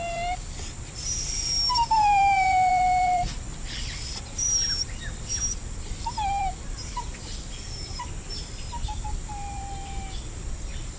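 Puppy whining: a series of high, falling whines. The longest and loudest comes about one and a half seconds in and lasts under two seconds, followed by several shorter ones.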